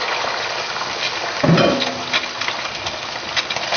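An egg sizzling and crackling in hot oil in a nonstick wok, with a short low sound a little under two seconds in and a wooden spatula starting to stir it near the end.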